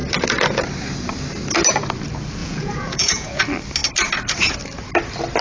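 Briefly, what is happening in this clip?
Steel sockets and hand tools clinking and clattering in irregular knocks.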